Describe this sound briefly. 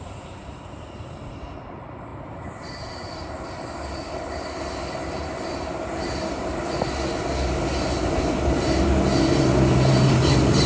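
AnsaldoBreda SL-95 tram approaching and passing on a curve.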